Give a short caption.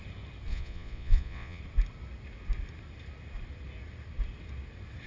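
Irregular low thumps and rumble on the camera's microphone, over a faint steady hiss.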